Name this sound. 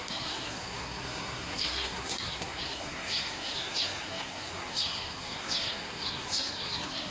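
footsteps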